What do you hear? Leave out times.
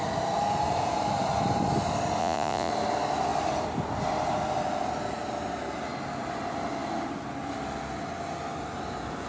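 Diesel engine of an International semi-truck running as the tractor-trailer moves slowly, with a steady whine that drifts slightly up and down in pitch over the engine's rumble.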